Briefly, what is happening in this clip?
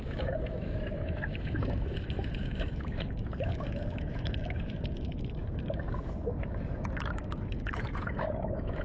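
Underwater ambience through a camera housing: a steady low rush of moving water in a strong current.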